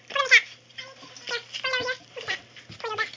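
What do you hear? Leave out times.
Indistinct children's voices in short spells, some high and wavering, with small clicks of hands pulling apart Play-Doh between them. A steady low hum runs underneath.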